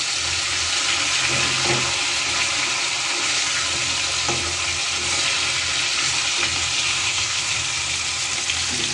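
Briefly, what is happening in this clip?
Fish pieces shallow-frying in hot oil in a wok, giving a steady sizzle. A steel spatula scrapes and knocks against the pan now and then as the pieces are turned.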